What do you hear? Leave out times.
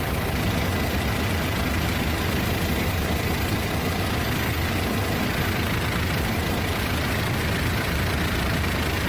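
Helicopter in flight: steady engine and rotor noise with a faint high whine.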